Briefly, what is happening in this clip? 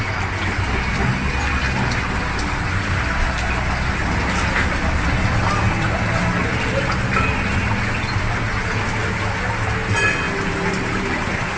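Steady hiss with a low hum underneath, and a few faint, brief chirps from small birds in an aviary scattered through it.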